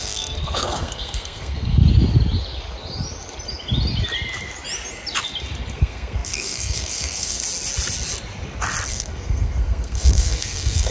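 Lakeside outdoor ambience: wind buffeting the microphone in uneven low rumbles, strongest about one and a half seconds in, with birds chirping and two spells of rushing hiss, the longer one starting a little past halfway.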